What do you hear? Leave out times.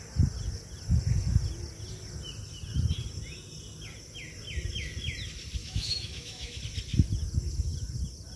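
Outdoor dawn chorus: several birds calling in short repeated phrases over a steady high-pitched insect drone, with occasional low rumbles.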